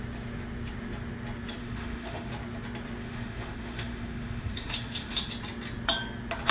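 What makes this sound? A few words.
air conditioner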